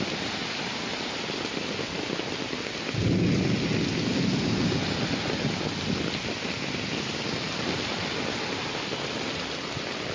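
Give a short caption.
Heavy rain pouring steadily onto a road and pavement.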